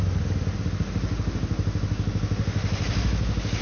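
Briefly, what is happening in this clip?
Motorcycle engine heard from the rider's seat while riding.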